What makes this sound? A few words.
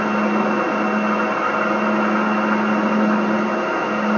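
aircraft engine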